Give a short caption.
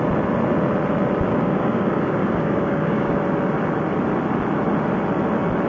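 Fresh Breeze Monster paramotor engine running steadily in flight, a constant drone mixed with wind rush.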